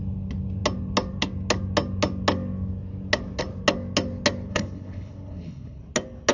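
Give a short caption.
Steel pliers tapping a straightened retaining pin out of a Honda Rebel 1100's footpeg mount.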